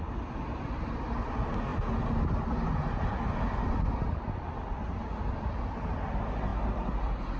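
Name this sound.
traffic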